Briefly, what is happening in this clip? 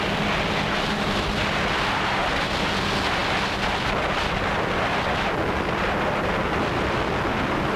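DJI Phantom 2 quadcopter's brushless motors and propellers running in flight, recorded by its onboard camera: a steady hum mixed with wind rushing over the microphone. The hum's pitch shifts slightly as the motors change speed.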